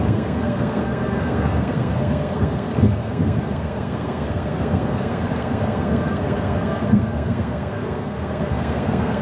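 Inside a moving shuttle bus: steady engine and road rumble, with two brief knocks, one about a third of the way in and one near three quarters.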